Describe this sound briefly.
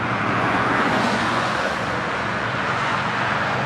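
Highway traffic passing close by: steady tyre and road noise.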